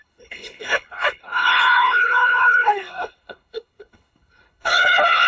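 High, drawn-out cat-like wailing cries: a few short yelps, then a long held wail of about two seconds that drops at its end, a pause, and a second long, slightly higher held wail.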